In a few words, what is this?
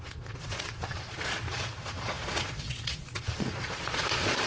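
crumpling trash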